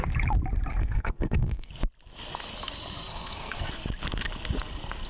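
Water sloshing and rumbling around a camera moved about in a pool, with many sharp clicks. It breaks off suddenly about one and a half seconds in, and a steadier hiss with scattered clicks follows.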